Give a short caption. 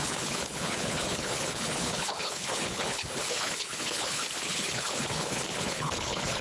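Hot oil sizzling and crackling steadily as purple sweet potato and glutinous rice gemblong patties deep-fry in a wok, with a few sharp clicks scattered through. The patties are still bubbling hard at the edges, not yet done.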